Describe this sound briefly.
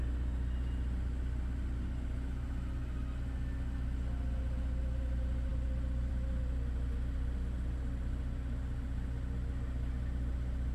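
Diesel railcar engine idling with a steady low hum, heard from inside the carriage while the train stands at the platform.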